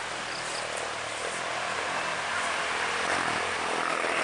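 Steady outdoor background hiss over a faint low hum, with a brief louder rustle about three seconds in.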